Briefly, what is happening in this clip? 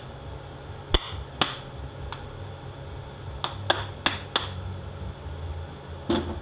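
Hammer tapping a cap into an aluminium CD4E transmission case while a C-clamp presses it in: sharp metallic taps in irregular clusters of a few at a time. A steady low hum runs underneath.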